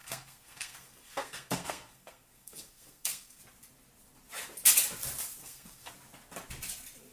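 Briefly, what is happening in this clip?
Sealed cardboard trading-card box being unwrapped and opened by hand: irregular crinkling and tearing of its plastic wrap, with scrapes and taps of cardboard and a few sharper rips.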